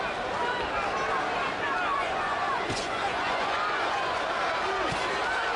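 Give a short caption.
Arena crowd noise: many voices shouting and calling at once in a steady din.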